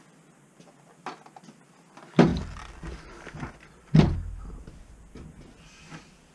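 Two boxes of 12-gauge shotgun shells set down one after the other on a gun mat: two thuds about two and three and a half seconds in, with lighter knocks and handling noise around them.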